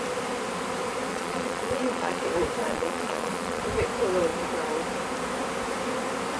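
A swarm of honey bees buzzing in the air around opened hives, a steady hum with single bees rising and falling in pitch as they fly close past. There is a brief thud about four seconds in and a short click near the end.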